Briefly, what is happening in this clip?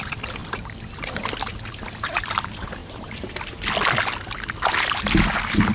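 Hands splashing and sloshing in shallow muddy water, groping through mud and grass roots for catfish.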